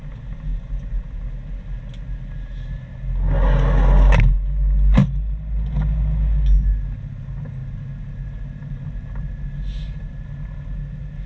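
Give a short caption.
Engine of a USPS mail delivery truck running, heard from inside the cab as a steady low rumble.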